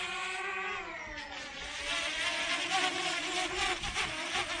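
DJI Mini 2 drone's propellers whining as it lifts off and climbs, the pitch rising near the start and then wavering as the drone holds against gusty wind, with wind noise underneath.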